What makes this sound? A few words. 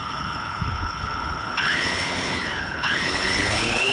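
quadcopter drone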